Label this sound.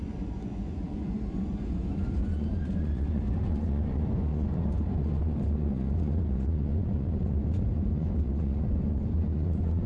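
jet engine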